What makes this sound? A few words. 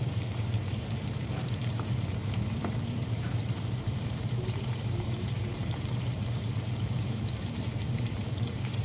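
frying pan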